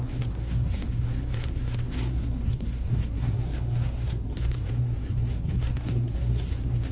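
Soft tissue of the upper back crunching under a forearm pressed into a tight knot: a run of quick, irregular crackles, over a steady low hum. The chiropractor takes the grainy crunch for overstressed tension in the muscle.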